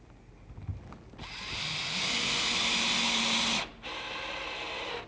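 Cordless drill-driver driving a screw through a plastic push-pad handle into MDF: the motor runs for about two and a half seconds, getting louder as the screw goes in, stops briefly, then runs again more quietly for about a second.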